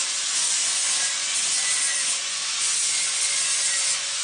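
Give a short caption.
Handheld grinder with a green abrasive disc sanding the edge of a steel inner wing panel in repeated short passes. The motor's whine wavers in pitch and the level dips between passes.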